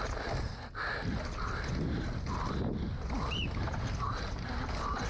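Wind rushing over an action camera's microphone on an electric mountain bike ridden hard along an enduro trail, with steady rumble from tyres and frame. The rider's heavy panting recurs about once a second.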